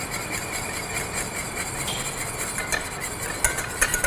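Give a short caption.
Wire whisk beating béarnaise sauce in a stainless steel saucepan: a rapid, continuous scraping and ticking of the whisk wires against the pan as clarified butter is ladled in off the heat to emulsify the sauce.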